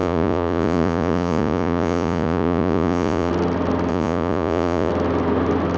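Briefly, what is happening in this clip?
Cessna 150's four-cylinder Continental O-200 engine and propeller running steadily at full takeoff power.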